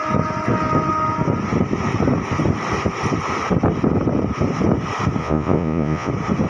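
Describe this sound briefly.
Express passenger train running at speed through a station, heard from the train: a steady rumble and rattle of wheels on track. A multi-tone train horn sounds two long blasts.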